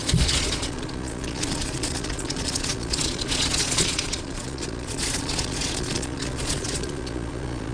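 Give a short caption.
Irregular scraping, rubbing and rustling noises.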